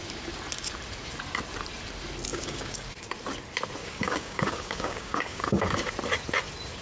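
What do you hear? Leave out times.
Wooden pestle pounding walnuts in a small wooden mortar, with a knife clicking against a small glass dish as garlic cloves are cut.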